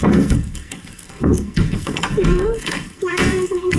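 A woman talking in short bits, with a few low thumps in the first two seconds.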